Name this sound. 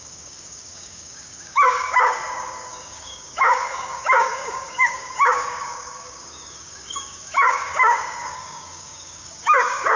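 dog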